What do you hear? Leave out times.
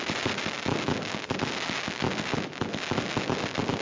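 Fireworks.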